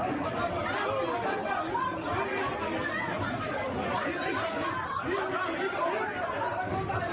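A crowd of voices talking over one another at an even level throughout, the sound of a scuffle among lawmakers packed into a meeting room.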